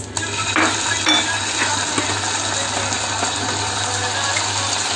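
Butter sizzling in a nonstick kadai with chopped ginger just added, a steady frying hiss. A spoon knocks twice against the pan about a second in.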